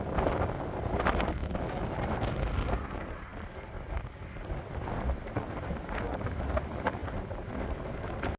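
Wind buffeting the microphone: a loud low rumble with gusty crackles that cuts off suddenly near the end.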